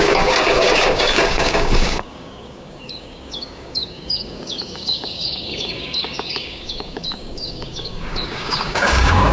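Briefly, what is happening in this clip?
Firewood work in a beech wood: split beech wood knocking and clattering as it is axed and handled.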